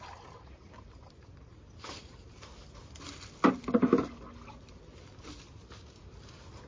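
A short clatter of several quick knocks about three and a half seconds in: a bucket and scoop being handled beside a wire animal cage. Light rustling and faint clicks come before it.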